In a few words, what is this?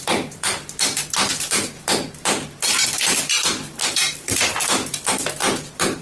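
hammer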